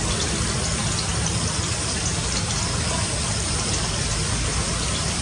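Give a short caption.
Steady outdoor background hiss, even and unchanging.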